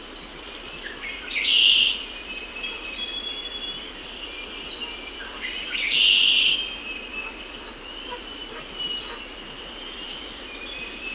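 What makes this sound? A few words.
bird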